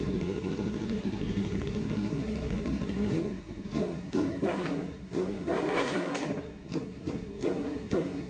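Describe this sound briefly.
Aprilia RSV4 Factory 1100's V4 engine running through an Arrow slip-on exhaust with its dB-killer insert left out.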